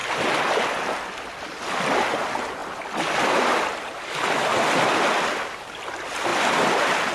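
Waves washing in, a rushing noise that swells and fades about five times, roughly every second and a half.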